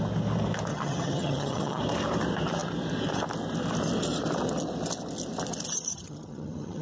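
Keys jangling in hand and footsteps on snowy gravel, over a vehicle engine idling steadily.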